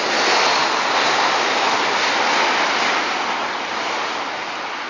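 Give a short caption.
Jet engines of a Batik Air Airbus A320 on landing.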